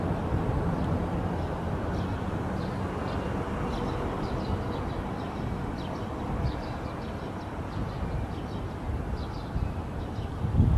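Small birds chirping in short, quick calls over a steady low background rumble, with a brief low thump near the end.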